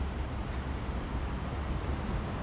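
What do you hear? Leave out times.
City street traffic: a steady hum of passing vehicles.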